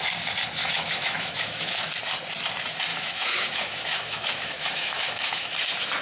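Paper banknotes (US dollar bills) being counted by hand, a run of short crisp flicks and rustles of paper.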